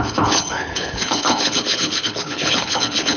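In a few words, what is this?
wire brush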